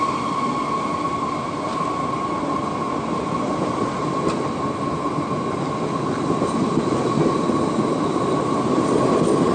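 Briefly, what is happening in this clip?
Passenger trains moving through stations with a steady rumble.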